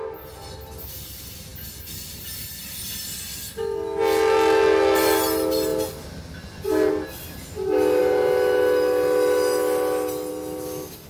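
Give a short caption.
Train locomotive's multi-chime air horn sounding the long-long-short-long grade-crossing signal over the steady low rumble of the train.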